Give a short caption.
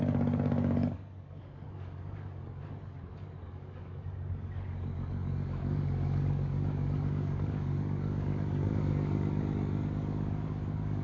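Western Star truck's diesel engine running.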